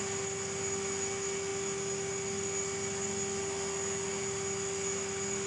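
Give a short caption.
Align T-REX 500 electric RC helicopter hovering: a steady whine at one unchanging pitch over a constant whir.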